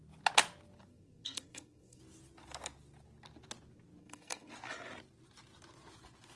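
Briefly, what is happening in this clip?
Logitech K400 Plus wireless keyboard being handled and turned over on a wooden tabletop.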